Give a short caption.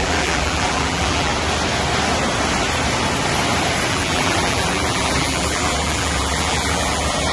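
Nut-roasting and processing machinery running: a steady, even rush of noise over a low hum.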